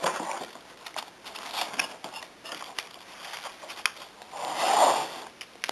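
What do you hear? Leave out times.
A cardboard mailing box being pulled open and crumpled newspaper packing rustled and crinkled.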